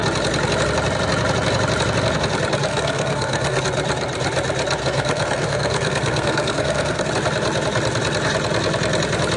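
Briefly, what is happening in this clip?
Electric sewing machine running continuously at speed, its needle stitching in a fast, even rhythm.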